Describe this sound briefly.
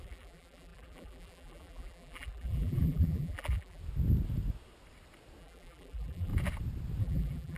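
Footsteps on a leaf-covered grassy trail and rustling as spruce branches brush past, in soft low thuds with a few sharp clicks.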